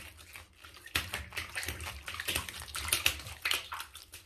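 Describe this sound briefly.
Hands squeezing and pressing a large water-filled balloon packed with Orbeez water beads: wet, rubbery squishing as the water and beads shift inside.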